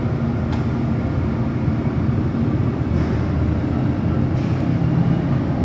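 Steady low rumble of distant city traffic, even in level throughout, with a couple of faint ticks.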